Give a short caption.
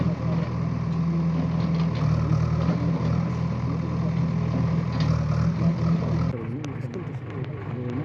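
Diesel engine of a backhoe loader running steadily at a low hum, with a few sharp knocks over it.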